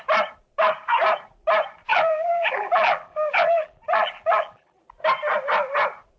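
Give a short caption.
A dog barking and yipping in rapid runs of short barks, with brief pauses between the runs.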